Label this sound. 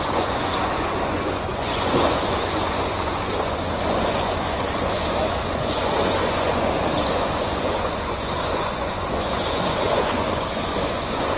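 waves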